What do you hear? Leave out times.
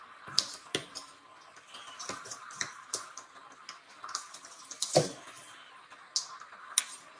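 Kittens' claws clicking and tapping on the floor as they walk and tussle: a scatter of light, irregular clicks.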